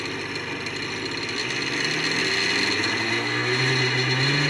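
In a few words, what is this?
blender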